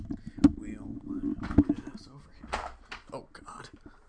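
Handling noise from a handheld microphone being moved: three sharp knocks in the first two seconds over low rubbing and rumble, then softer scuffs and bumps.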